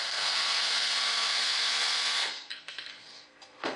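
Cordless drill running at speed, boring a hinge hole into the edge of a model jet's flap; its pitch dips briefly just after the start, then it stops about two and a half seconds in. A few light clicks and one sharp knock follow near the end.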